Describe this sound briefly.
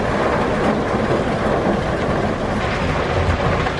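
Heavy rain from a storm downpour falling steadily.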